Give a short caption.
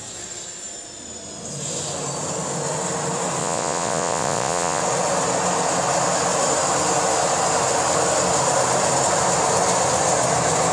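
Many old washing machines stacked into a sculpture running together: a steady mechanical rumble and rush with a low hum and a thin high whine.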